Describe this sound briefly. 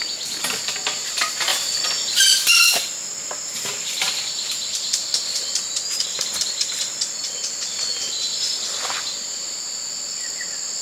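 Forest ambience: a steady high-pitched insect drone, scattered bird chirps, and footsteps crackling through dry leaf litter.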